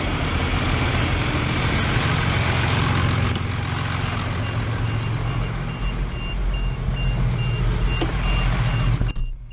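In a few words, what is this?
tractor engine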